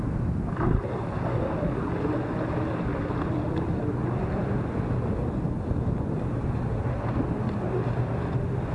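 Proboat Zelos twin RC catamaran's twin brushless motors whining as it runs through choppy water, the pitch rising and falling with throttle and chop, under heavy wind noise on the microphone.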